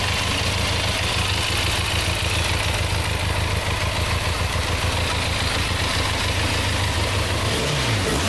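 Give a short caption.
2018 Benelli TRK502's 500 cc parallel-twin engine idling steadily.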